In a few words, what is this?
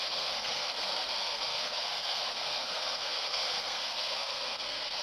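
radio static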